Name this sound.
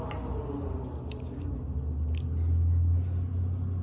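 lighter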